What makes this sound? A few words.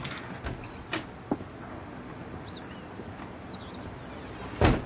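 ambience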